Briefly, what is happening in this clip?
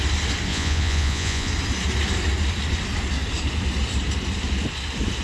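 Loaded Shimmns steel-coil freight wagons rolling past, their wheels on the rails making a loud, continuous heavy rumble.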